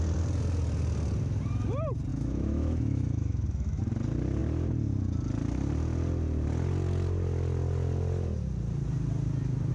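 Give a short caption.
2016 Honda Rubicon ATV's single-cylinder engine running close up as it rides through mud, its pitch rising and falling over and over as the throttle is worked.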